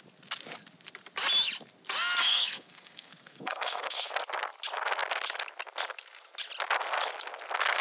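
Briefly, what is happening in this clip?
Electric pressure washer running.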